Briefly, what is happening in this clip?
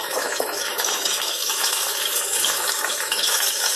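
Flour-dredged salmon fillets sizzling in hot oil in a nonstick frying pan.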